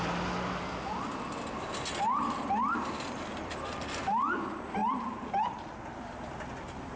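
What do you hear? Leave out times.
Emergency vehicle sirens over traffic noise. First a siren rises and holds, dips and rises again.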